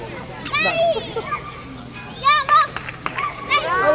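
High-pitched voices calling out in short bursts, about a second in and again about two and a half seconds in, over outdoor background noise.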